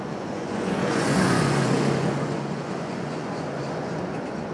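Street traffic: a motor vehicle passes close by, loudest about a second in, followed by a low steady engine hum.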